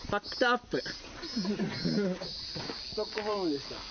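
A high-pitched insect chirr in short repeated pulses that settles into a steady, unbroken trill about halfway through, under people's voices.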